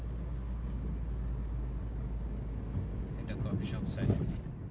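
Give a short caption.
Car interior noise while driving: a steady low rumble of road and engine.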